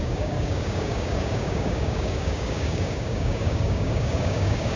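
Sea surf breaking on the rocks, a steady loud rushing wash of waves.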